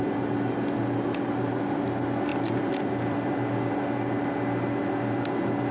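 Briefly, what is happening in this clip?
Steady mechanical hum of indoor equipment such as ventilation.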